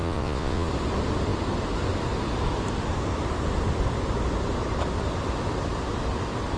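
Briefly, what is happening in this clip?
A steady, low rushing noise that does not change throughout, with a few faint ticks.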